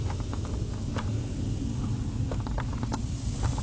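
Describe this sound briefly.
A large honeybee colony buzzing close to the microphone, a dense steady low hum with scattered faint ticks.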